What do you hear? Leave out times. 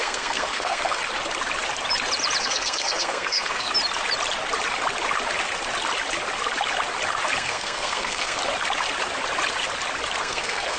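A brook running steadily, its water babbling and trickling.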